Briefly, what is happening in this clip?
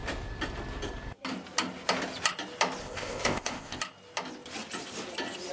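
Rebar tie wire being twisted and snipped with pliers at the crossings of a steel mesh.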